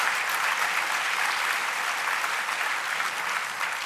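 Audience applauding: many hands clapping in a steady patter that eases off slightly near the end.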